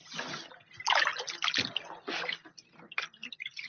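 A paddle working the water: irregular small splashes, with water dripping off the blade between strokes.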